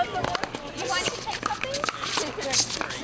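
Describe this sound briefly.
Pickleball paddles striking the perforated plastic ball: sharp pocks at irregular intervals, under the chatter of players' voices.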